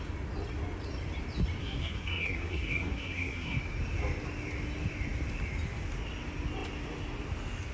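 Outdoor background: a steady low rumble with a faint, high, wavering chirp-like sound about one and a half to four and a half seconds in.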